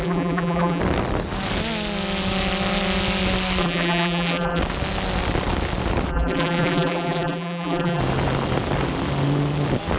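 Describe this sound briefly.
Multirotor drone's motors and propellers humming steadily, the pitch shifting as it manoeuvres, with wind rushing over the microphone.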